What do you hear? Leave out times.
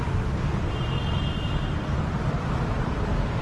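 Steady low rumble of street traffic, with a few faint, short high chirps now and then.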